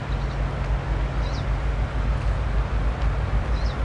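Steady low outdoor rumble with a fluttering bass, and two short high chirps, one about one and a half seconds in and one about three and a half seconds in.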